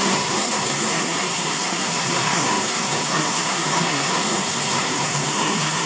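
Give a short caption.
Spoon clinks and knocks against a blender jar.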